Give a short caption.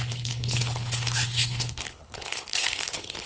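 Thin clear plastic cookie wrapper crinkling and crackling irregularly as it is peeled open by hand.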